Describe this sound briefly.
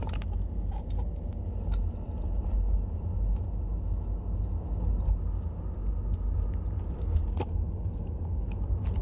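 Steady low rumble of a car in motion, heard inside the cabin, with scattered light clicks and rattles.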